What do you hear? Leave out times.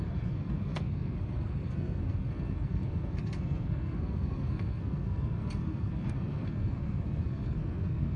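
Steady low roar of an Airbus A340's engines and airflow, heard inside the passenger cabin during the descent to land, with a few faint clicks.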